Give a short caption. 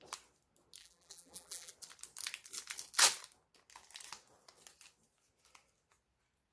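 A foil trading-card booster pack wrapper crinkling and tearing as it is opened by hand, in irregular bursts with short pauses.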